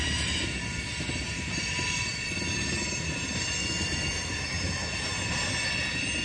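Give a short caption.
Freight train tank cars rolling past at a grade crossing: rumbling wheels under a chorus of steady, high-pitched wheel squeal.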